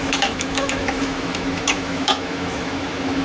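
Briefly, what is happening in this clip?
Irregular sharp metallic clicks and taps, about ten in all, as parts are handled and adjusted at a mini metal lathe, over a steady low hum.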